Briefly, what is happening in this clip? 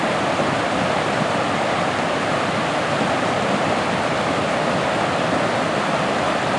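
Swift stream running high after rain, rushing and splashing over granite boulders in a steady, even roar of water.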